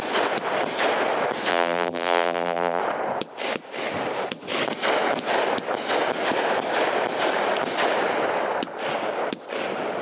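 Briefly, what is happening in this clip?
Brothers Pyrotechnics 49-shot 500-gram fireworks cake firing, shot after shot in rapid, unbroken succession with sharp reports of launches and bursts overlapping. It starts suddenly and keeps up a dense, loud barrage.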